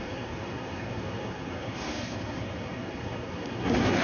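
Steady low background hum of a workshop, with a faint brief scratch about two seconds in.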